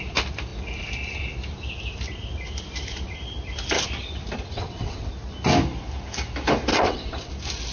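Low background noise with a few scattered clicks and knocks of someone handling equipment, the loudest about six seconds in and two more just after. Faint chirping in the first few seconds.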